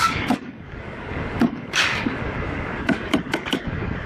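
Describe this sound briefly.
Hand wood chisel cutting a hinge recess into a wooden board: sharp knocks and scrapes.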